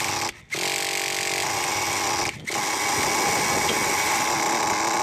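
Traxxas T-Maxx nitro RC truck's small glow-fuel engine running steadily at a high-pitched buzz during break-in, set rich so it spits out excess fuel. The sound breaks off twice for a split second.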